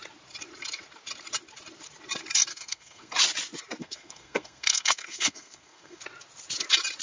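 Small metal hardware being handled by hand: bolts, washers and nuts clinking and scraping against a metal cap plate and the wooden bench as they are fitted, in short irregular clinks and scrapes.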